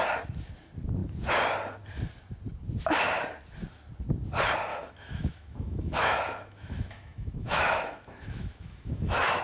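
Sharp, forceful breaths pushed out hard, seven of them at an even pace of about one every one and a half seconds: a person exhaling in time with each kettlebell swing.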